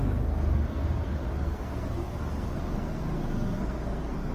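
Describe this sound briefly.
A steady low rumble of background noise, with no distinct clicks or knocks standing out above it.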